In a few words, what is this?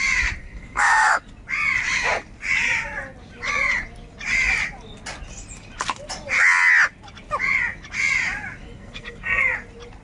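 crow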